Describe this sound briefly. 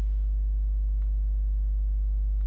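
Loud, steady electrical mains hum with a stack of overtones.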